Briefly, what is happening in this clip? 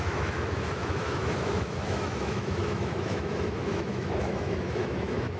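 Freight cars of a long mixed freight train rolling steadily past at trackside: a continuous rumble of steel wheels on rail, with a stream of clicks as the wheels pass over rail joints.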